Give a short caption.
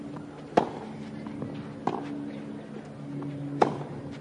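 Tennis rally on a clay court.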